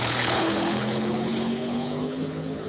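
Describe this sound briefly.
Mustang-bodied drag race car's engine idling loudly and steadily at the starting line.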